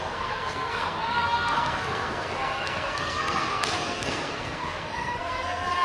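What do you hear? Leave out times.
Sports hall ambience: background voices chattering throughout.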